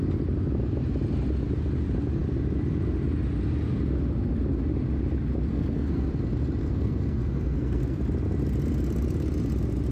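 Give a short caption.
Ducati Monster motorcycles' L-twin engines running steadily on a parade ride, loud and even, with no revs rising or falling.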